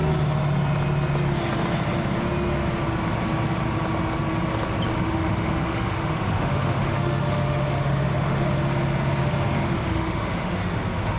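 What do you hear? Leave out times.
Caterpillar IT28 wheel loader's diesel engine running under load, heard from inside the cab, its revs falling and climbing again several times as the machine works.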